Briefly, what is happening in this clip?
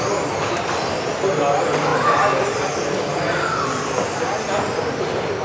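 Several electric RC touring cars racing laps: high motor whines rise and fall as the cars speed up and brake, over voices in the hall. There are a few sharp knocks.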